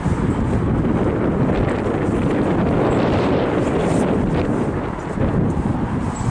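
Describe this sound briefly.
Wind rumbling on the microphone, with scattered footsteps and knocks on snow-dusted perforated metal playground steps.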